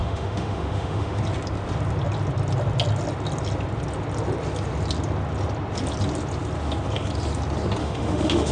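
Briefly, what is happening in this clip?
Liquid dripping and trickling into a stainless steel sink from a squeezed cheesecloth bag, in irregular drips over a steady low hum.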